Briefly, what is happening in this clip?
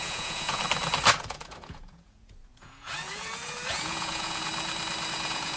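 Ryobi One+ 18V cordless drain auger motor spinning up with a rising whine and running as the auto-feed pushes the cable out of the drum.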